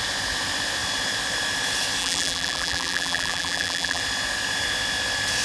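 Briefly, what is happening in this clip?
Electric grinder deburring the cut edges of stainless steel.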